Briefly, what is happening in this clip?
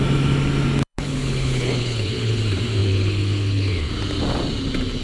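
Motorcycle engine running at a steady speed.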